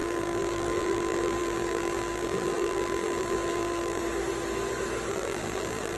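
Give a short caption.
An electric blower motor, of the vacuum or air-dryer kind, running steadily with a constant hum and whine.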